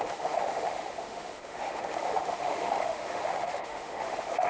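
Sea water sloshing and gurgling among concrete breakwater blocks, an uneven washing that swells and eases.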